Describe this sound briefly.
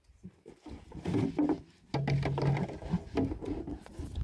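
Plastic water bottles and a jerrycan being handled.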